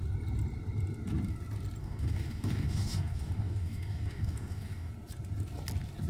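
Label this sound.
bus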